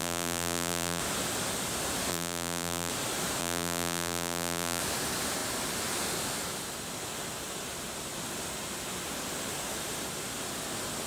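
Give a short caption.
Steady rushing of white water from snow-fed mountain waterfalls.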